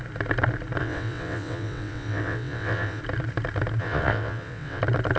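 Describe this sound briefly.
Old car driving on city streets: a steady engine and exhaust drone with road noise and wind on a microphone mounted outside the car.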